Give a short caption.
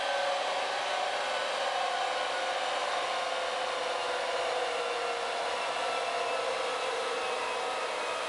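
Corvette Z06's rear tyres and driveline spinning down on chassis dyno rollers after a full-throttle run: a steady whine and rush that falls slowly in pitch as the wheel speed drops.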